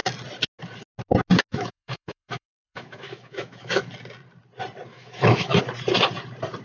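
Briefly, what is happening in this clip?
Plastic wrapping being picked at and peeled off a movie disc case: faint, scattered crackles and clicks.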